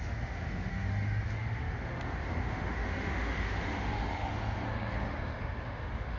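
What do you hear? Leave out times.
New Jersey Transit commuter train running on the elevated tracks.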